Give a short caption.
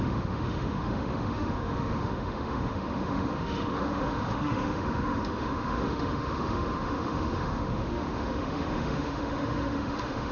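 A Yamaha Factor 150's single-cylinder four-stroke engine running under way, with heavy wind rushing past.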